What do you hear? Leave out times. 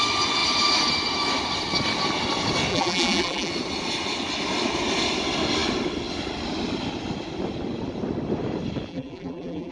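Boeing 737 MAX 8's CFM LEAP-1B turbofans running as the jet moves along the runway.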